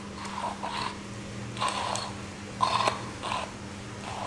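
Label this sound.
scraping grease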